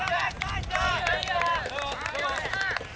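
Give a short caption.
Footballers' voices shouting and calling to one another across the pitch during open play, with a few sharp knocks.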